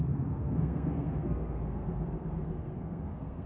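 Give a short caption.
Distant low rumble of the Twisted Colossus train, an RMC hybrid coaster, running on its steel track over the wooden structure, fading steadily as it moves away.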